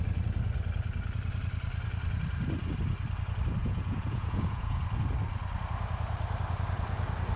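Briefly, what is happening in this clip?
Royal Enfield Shotgun 650's parallel-twin engine running under loud wind noise on the helmet microphone.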